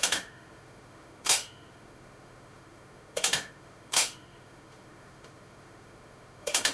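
Corsa marine exhaust diverter solenoids clacking the butterfly valves over as the trigger wire is powered, three times: each time a short, ragged cluster of clacks and then a single sharp clack under a second later. The starboard valve is slow to respond, which the owner suspects is down to a bad solenoid or drag in the valve.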